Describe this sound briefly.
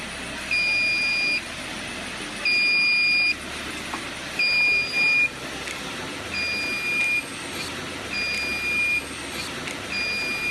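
Alarm buzzer on an automatic hose-cutting machine's control panel beeping.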